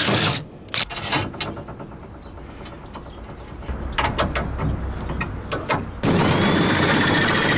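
Cordless power driver driving a screw into a steel conduit fitting stops about half a second in, followed by scattered clicks and clanks of metal tools and pipe being handled; about six seconds in a cordless drill starts driving another screw into the conduit.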